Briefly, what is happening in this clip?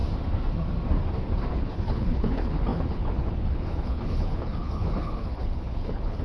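Running noise inside a moving Tobu Isesaki Line train car: a steady low rumble of wheels on the rails with scattered clicks of the wheels clattering over the track.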